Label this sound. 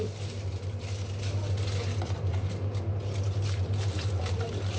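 kitchen handling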